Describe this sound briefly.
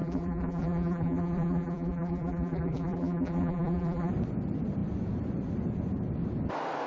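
Steady in-flight cabin noise of an Airbus A350-900 airliner, a deep rumble of engines and airflow.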